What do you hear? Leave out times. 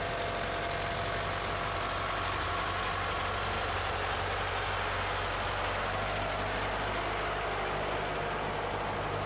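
Diesel engines of a column of John Deere tractors driving past one after another, a steady engine hum.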